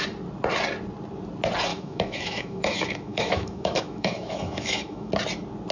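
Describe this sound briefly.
A spoon knocking and scraping against a ceramic mixing bowl as thick banana bread batter is scraped out into a baking dish.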